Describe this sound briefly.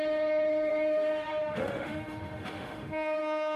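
Locomotive horn of a departing intercity passenger train sounding two long steady blasts.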